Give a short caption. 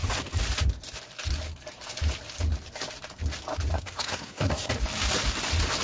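Plastic poly mailer bag crinkling and rustling as it is handled, snipped with small scissors and pulled open, with irregular clicks and dull bumps against the table.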